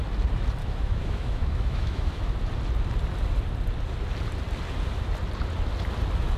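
Wind buffeting the microphone in a loud, steady, gusty rumble, over the rush of choppy water and a passing motor yacht's bow wave and wake.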